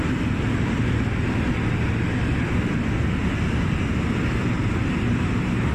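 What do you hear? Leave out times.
A boat under way at speed: its engine runs steadily with the rush of water from its wake, a constant, unbroken noise.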